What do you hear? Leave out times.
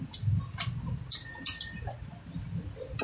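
Eating sounds: irregular wet clicks and smacks of mouths chewing squid and rice, eaten by hand.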